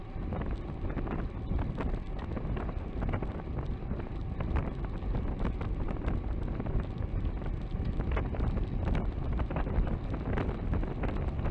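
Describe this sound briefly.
Heavy wind buffeting the microphone of a bicycle-mounted camera riding at speed, with road rumble and frequent small clicks and rattles.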